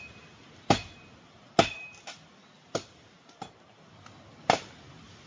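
Repeated sharp chopping blows with a blade, about one a second, a few of them with a brief metallic ring.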